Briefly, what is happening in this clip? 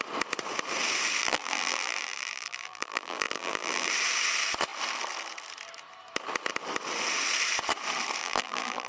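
Professional firework display fired at close range.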